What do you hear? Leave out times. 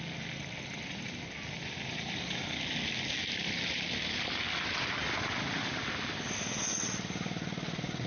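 A small motorcycle engine approaching.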